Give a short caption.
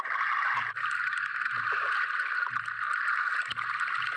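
Underwater sound picked up by a submerged action camera over a coral reef: a steady hiss with dense crackling, with a faint low hum beneath that shifts pitch in short steps.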